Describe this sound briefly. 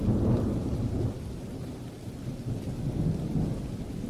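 Steady rain with four peals of thunder. Each peal starts with a sharp crack and rolls off into a long, low rumble.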